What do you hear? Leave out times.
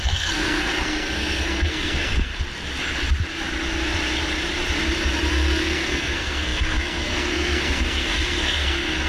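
Go-kart's motor running hard around a track, its pitch rising and falling with the throttle and dropping away briefly several times, over a low rumble and rushing hiss of wind on the microphone.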